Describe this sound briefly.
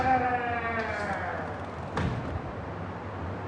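Kendo sparring: kiai shouts from armoured players.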